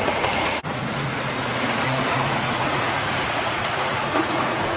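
Model railway trains running around the layout: a steady noise of electric motors and wheels on the track, with a brief break about a second in.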